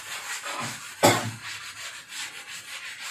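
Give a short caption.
Cloth wiping chalk off a blackboard in quick back-and-forth rubbing strokes.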